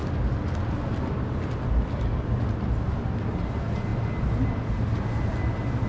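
Indoor shopping-mall ambience: a steady low rumble with a distant murmur of shoppers. A faint high tone comes in about halfway through.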